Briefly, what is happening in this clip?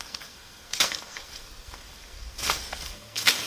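Leafy undergrowth rustling and swishing as brush is cut and pushed aside, with several sharp cracks of twigs and stems snapping or being struck.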